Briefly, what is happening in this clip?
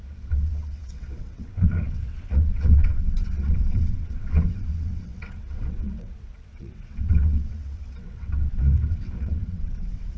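Wind and sea noise on a small open boat.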